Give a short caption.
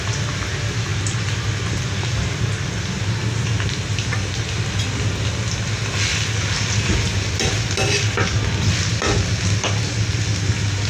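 Sliced onions sizzling in hot oil in a kadai with a steady hiss.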